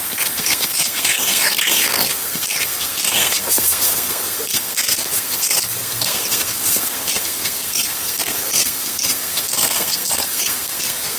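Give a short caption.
Fountain pen with a gold nib writing on paper: a faint, irregular run of short scratchy strokes, with brief pauses between letters.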